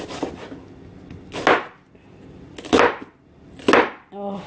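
Kitchen knife slicing through an onion and knocking on the cutting board: three sharp chops about a second apart, with fainter cutting sounds between.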